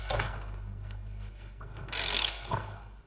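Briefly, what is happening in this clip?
Ratchet wrench cranking the forcing screw of a bearing puller and splitter to press a tapered roller bearing off a differential pinion shaft.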